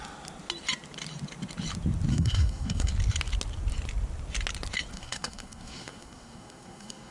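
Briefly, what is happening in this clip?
Wood fire crackling and popping in a small twig stove, with scattered sharp snaps.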